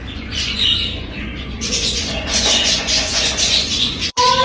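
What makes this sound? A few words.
bird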